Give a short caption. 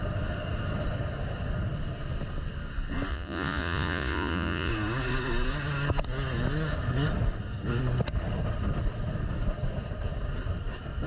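Yamaha motocross bike's engine being ridden hard on a dirt track, its pitch winding up and dropping again and again as the rider accelerates, shifts and backs off for corners, with rattling from the bike and rushing air on the handlebar-mounted camera.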